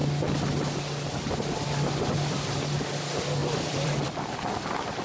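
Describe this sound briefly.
A motorboat under way at speed: its engine makes a steady low hum under loud wind buffeting the microphone and water rushing past the hull.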